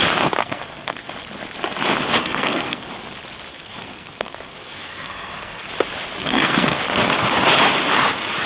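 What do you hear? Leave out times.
Crinkling and rustling of an inflatable sleeping mat's nylon fabric and a padded jacket as a person lies down on the mat and shifts about on it, coming in uneven bursts with a few sharp clicks and quieter pauses between.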